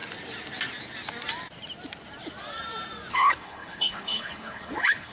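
Birds calling: scattered short chirps and two quick rising whistled calls, the louder one near the end, over faint outdoor background.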